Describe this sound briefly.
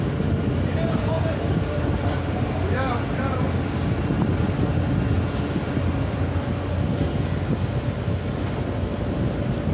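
Wind buffeting the microphone over the low rumble of a fishing vessel's engine at sea.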